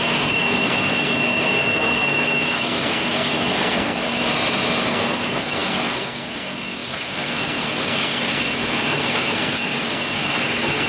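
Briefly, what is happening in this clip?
Holztek high-speed six-sided CNC drilling machine running with a steady whine and rushing noise from its spindles and dust extraction.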